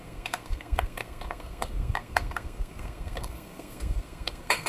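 Irregular small clicks and taps of RCA plugs and cables being handled on a workbench, with a quick cluster of clicks near the end.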